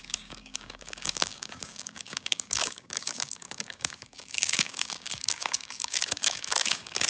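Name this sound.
plastic wrapping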